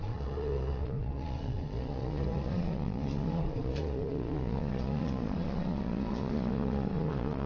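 Ford Puma race car's four-cylinder engine accelerating hard away from a race start. Its note climbs in pitch and drops near the end at a gear change.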